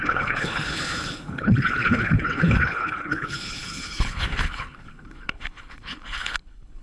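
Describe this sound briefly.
Scuba diver breathing through a regulator, heard from an underwater camera: the bubbly rush and gurgle of exhaled air, with short hissing breaths between. Later come a few sharp clicks and knocks.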